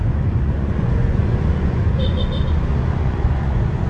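Steady low rumble of motorbike traffic while riding through a narrow lane, with three quick high beeps about two seconds in.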